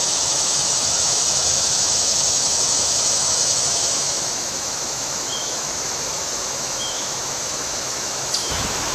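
Steady chorus of summer insects, an even high drone that eases a little about halfway through, with two faint short chirps and a low rumble coming in near the end.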